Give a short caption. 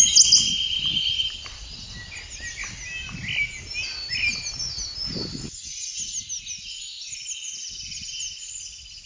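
Several woodland songbirds singing together.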